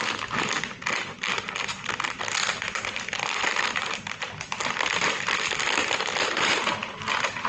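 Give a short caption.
Crinkling of a plastic pineapple cream biscuit wrapper as it is handled and opened by hand. The crinkling comes in several long bursts with short pauses between them, and the clear plastic tray of biscuits rustles as it is pulled out.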